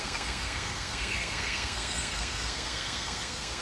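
Steady outdoor ambience: a low rumble with an even hiss, and a few faint bird chirps about a second in.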